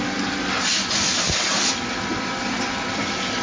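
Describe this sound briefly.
Citizen E32 CNC Swiss-type lathe running a cutting cycle: a steady machine hum with several fixed tones under the hiss and splash of flood coolant.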